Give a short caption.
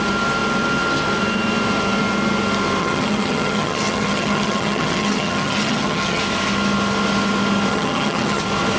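Rotary-drum garbage truck running steadily while stopped, a constant engine hum with a steady high whine over it.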